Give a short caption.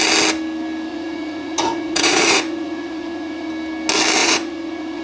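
Parkside PMSG200A1 inverter welder running 0.6 mm flux-core wire, laying tack welds on 0.7 mm sheet steel.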